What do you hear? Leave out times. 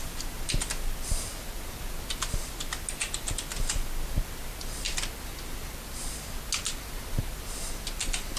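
Keystrokes on a computer keyboard, typing at an irregular pace in quick runs of faint clicks.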